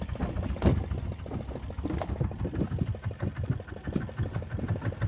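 A fishing boat's outboard motor idling with a fast, even low putter, with a few sharp knocks over it.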